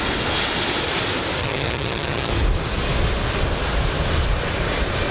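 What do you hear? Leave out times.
Airbus A400M's four turboprop engines droning as the transport flies low past.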